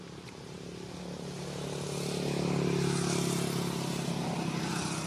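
A motor vehicle engine passing by: a steady hum that grows louder to a peak about halfway through, then fades away.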